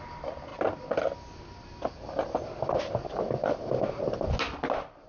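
Irregular clicks and knocks as a skateboard is handled and carried, with footsteps; the sharpest knocks come about half a second in and near the end.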